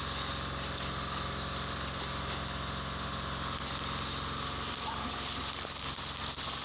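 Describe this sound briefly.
Insects chirping steadily in the undergrowth.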